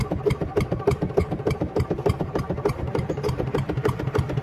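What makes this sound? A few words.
RC tractor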